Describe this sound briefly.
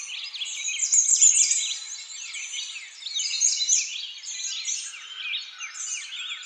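Dense chorus of many small birds chirping and singing all at once, a continuous busy outdoor birdsong ambience.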